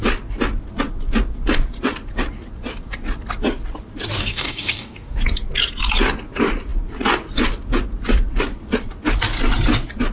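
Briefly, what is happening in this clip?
Crunching and chewing of thin purple sweet potato chips, a continuous run of crisp cracks with a few brief quieter spells.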